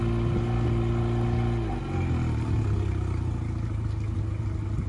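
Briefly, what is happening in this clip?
Mercury FourStroke outboard running on the trailer, held at raised revs.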